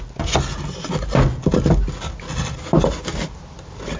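Plywood panels being set and shuffled into place to form a box: a series of light wooden knocks and taps with some rubbing, the sharpest about one and a half seconds in and again near three seconds.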